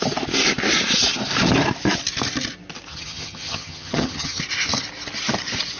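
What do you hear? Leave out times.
Packaging being handled.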